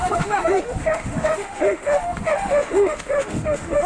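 Several men giving short, repeated shouts, several a second, as they haul together on a rope.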